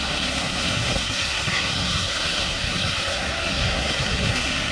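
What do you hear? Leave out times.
John Deere 5050D tractor's three-cylinder diesel engine running steadily, driving a rotavator through a waterlogged field.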